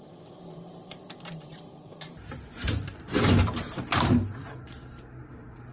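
A large packing insert is dragged up and out of a 3D printer's enclosure, scraping and rustling against the frame in three loud bursts about halfway through, after lighter handling clicks.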